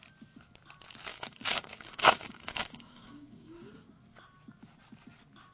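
A foil trading-card pack wrapper being torn open in a few quick rips between about one and two and a half seconds in, the loudest near the middle. Fainter rustling follows as the cards are handled.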